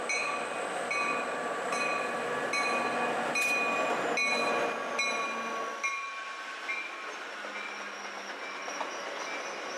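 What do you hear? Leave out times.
MBTA commuter train's bilevel coaches rolling past, with the wheels squealing in several high, steady tones and one long high-pitched squeal in the later part.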